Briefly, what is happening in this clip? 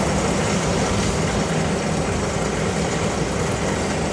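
Hardboard production line machinery running steadily, a constant low hum and rumble, with short hisses now and then.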